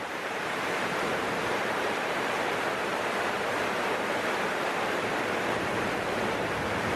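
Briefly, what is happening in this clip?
Steady rush of water pouring down waterslides and their run-out channels.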